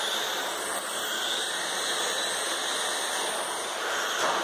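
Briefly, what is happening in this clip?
Several radio-controlled racing cars running on an indoor carpet track: their motors whine, rising and falling in pitch as they accelerate and brake, over a steady hiss of tyres and motors.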